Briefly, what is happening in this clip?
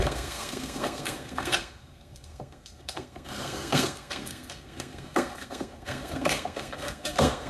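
Cardboard boxes and inserts being handled: rustling, scraping and several knocks as a flat carton is lifted out, slid and set down.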